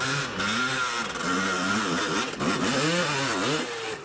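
Dirt bike engine revving up and down in repeated throttle blips, dropping away near the end.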